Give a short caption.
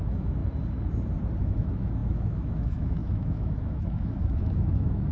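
Steady low road and engine rumble of a moving car, heard from inside the cabin while driving through a tunnel.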